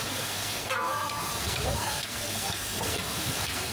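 Shrimp sizzling in a hot steel wok while a metal spatula stirs and scrapes them, with sharp metallic clinks of the spatula against the wok. One clink about a second in rings briefly.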